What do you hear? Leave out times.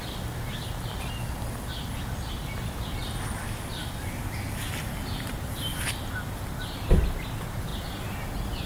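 Birds chirping.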